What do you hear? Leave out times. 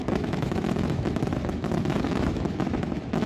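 Aerial firework shells bursting in rapid, overlapping salvos, the closing barrage of a pyrotechnic display.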